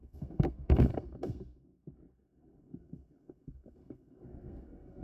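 Knocks and taps of a large wooden compass and other tools handled against a tabletop. The loudest cluster comes about half a second in, followed by lighter scattered taps.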